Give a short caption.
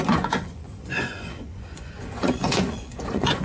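Scattered clicks and knocks as parts are handled in a car's engine bay while the brake booster is worked out.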